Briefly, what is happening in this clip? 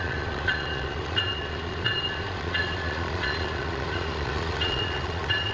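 BNSF diesel freight locomotives pulling away slowly from a stop and passing close by, their engines working under load in a loud, steady deep drone.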